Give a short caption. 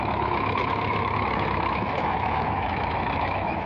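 MTZ-50 front-loader tractor's diesel engine running hard under load as it works the bucket.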